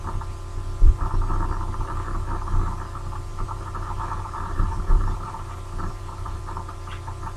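Low steady hum and background noise on the recording microphone, with a few soft low thumps, the strongest about half a second in.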